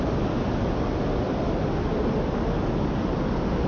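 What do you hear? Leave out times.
Heavy rain on the roof overhead, a steady unbroken hiss.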